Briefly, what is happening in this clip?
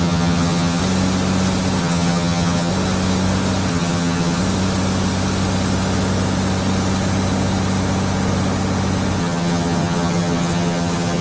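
Tata SE 1613 tipper truck's diesel engine running steadily at low revs as the loaded truck creeps along.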